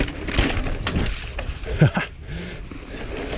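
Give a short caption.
Mountain bike rolling over rock slabs: a constant low rumble from the tyres, with the bike rattling through many sharp, irregular knocks.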